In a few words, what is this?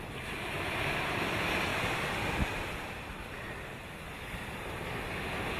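waves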